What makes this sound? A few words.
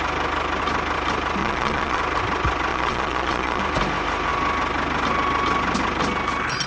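engine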